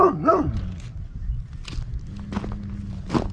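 Dog barking three times in quick succession, followed by a few footsteps.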